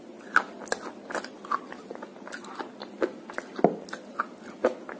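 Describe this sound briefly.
A slate pencil coated in red clay paste being bitten and chewed: a long run of sharp crunches.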